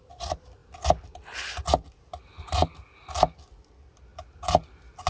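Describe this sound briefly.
Mora Bushcraft Black knife slicing through an onion and striking a wooden chopping board: about eight sharp knocks at an uneven pace, with a brief scrape of the blade in between.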